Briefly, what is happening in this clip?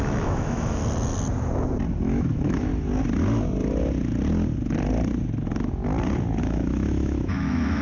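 Sport quad engines running at high revs, heard from a camera on a moving quad. The pitch rises and falls as the riders throttle and shift.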